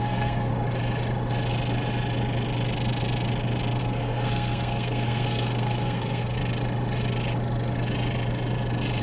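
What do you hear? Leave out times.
End lap sander's motor running with a steady hum while a gemstone on a dop stick is pressed to its spinning wet-or-dry sandpaper disc, giving a rough grinding hiss over the hum.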